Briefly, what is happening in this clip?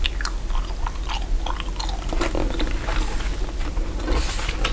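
Hubba Bubba bubble gum being chewed with the mouth closed, close to the microphone: irregular soft clicks of the gum.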